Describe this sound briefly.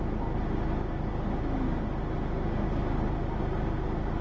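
Hino PA-KR234J1 city bus's diesel engine and running gear heard from inside the passenger cabin, running at a steady, unchanging level.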